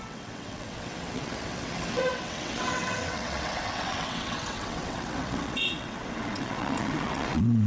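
Busy street traffic with several short car-horn toots: one right at the start, two more about two to three seconds in, and a brief higher-pitched one near six seconds. Near the end a louder low engine note cuts in abruptly.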